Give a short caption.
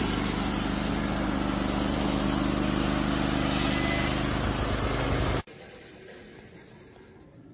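Wood-Mizer LT15 Wide portable band sawmill running.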